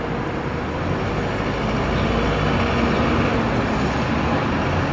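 City road traffic: a steady rumble of passing cars and buses with an engine hum, growing a little louder after about a second and a half.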